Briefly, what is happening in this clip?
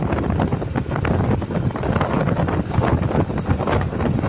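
Loud wind buffeting the microphone of a vehicle moving along a road, with the vehicle's running noise underneath; steady and unbroken, with irregular crackling gusts.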